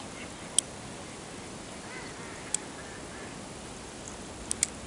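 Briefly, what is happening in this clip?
Geese and ducks calling in the distance over a steady background.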